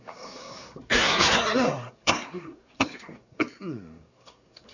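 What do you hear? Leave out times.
Someone coughing and clearing their throat.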